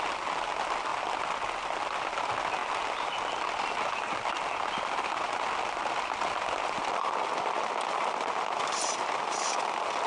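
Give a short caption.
Steady rain pattering down, a dense patter of small drops. A few sharp clicks stand out over it.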